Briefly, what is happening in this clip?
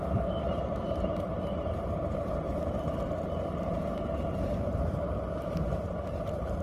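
Kick scooter wheels rolling steadily over asphalt: a continuous rumbling whir with scattered sharp clicks and ticks from bumps and grit in the pavement.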